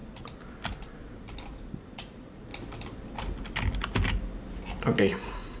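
Computer keyboard typing: scattered, irregular keystrokes and clicks.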